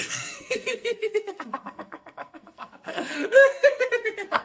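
A person laughing heartily: two long runs of quick, evenly spaced ha-ha pulses, the second, near the end, starting higher and falling in pitch as it trails off.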